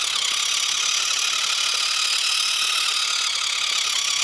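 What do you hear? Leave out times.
WPL C24 1/16-scale RC truck's small electric motor and gearbox whining as it drives over dirt, a high steady whine with a rattle.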